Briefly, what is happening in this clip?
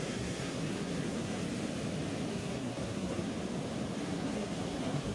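Pacific Ocean surf breaking and washing up a sandy beach: a steady, continuous rush of waves.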